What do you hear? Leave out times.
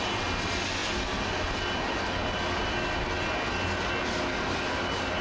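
Freight train tank cars rolling through a road crossing: a steady, loud rumble of steel wheels on rail.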